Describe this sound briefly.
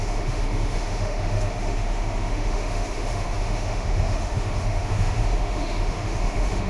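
Steady low hum and rumble of stall and street background, with dry puffed rice, boondi and potato rustling against a steel tray as gloved hands toss and mix them.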